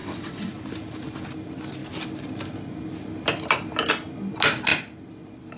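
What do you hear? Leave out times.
Kitchen handling sounds.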